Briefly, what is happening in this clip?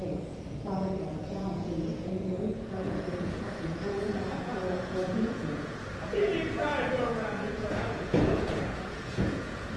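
Indistinct voices of several people talking in a large hall.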